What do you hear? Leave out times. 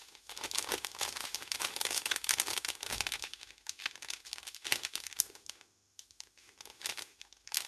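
Small clear plastic bags of diamond-painting drills crinkling as they are handled and turned, in irregular crackly spurts with short pauses.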